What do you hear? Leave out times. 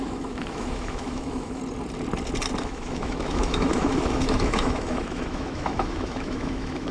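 Mountain bike rolling fast along a dirt forest trail: a steady rumble of the tyres on the ground mixed with wind buffeting the microphone.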